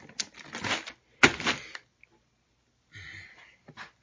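Loose 9mm brass cartridge cases clinking against each other inside a plastic zip bag as it is handled, with one louder metallic clink about one and a half seconds in. A short soft rustle follows near the end.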